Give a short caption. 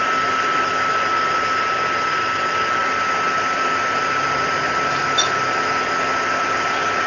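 Craft heat gun running steadily, its fan blowing hot air with a steady high whine as it dries wet acrylic paint to touch dry.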